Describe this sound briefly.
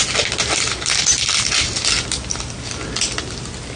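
Screwdriver prying at the plastic case of a DIY 18650 power bank box to release its snap tabs: plastic scraping and creaking with many sharp clicks.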